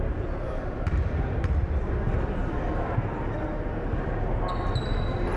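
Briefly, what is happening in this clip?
A basketball bounced a few times on a hardwood gym floor as a free-throw shooter dribbles at the line, over a steady background of voices in a large gym.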